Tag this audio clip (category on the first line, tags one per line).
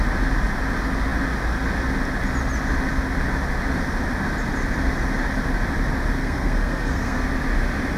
Soundscapes > Nature
phenological-recording
sound-installation
data-to-sound
modified-soundscape
raspberry-pi
nature
field-recording
Dendrophone
artistic-intervention